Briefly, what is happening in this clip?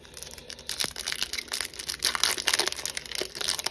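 Foil-lined Stadium Club baseball card pack crinkling and tearing as it is ripped open by hand.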